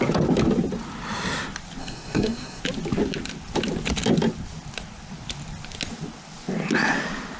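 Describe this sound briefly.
Small knocks, clicks and rustling from handling a caught smallmouth bass and its lure over a landing net in a plastic fishing kayak.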